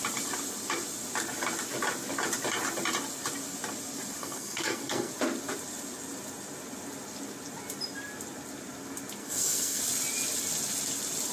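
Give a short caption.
Steel ladle scraping and stirring a masala in an aluminium pan over a hissing commercial gas burner, with frying sizzle, in quick repeated strokes.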